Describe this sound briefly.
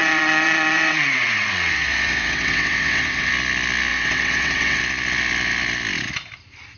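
Brush cutter engine pull-started and idling.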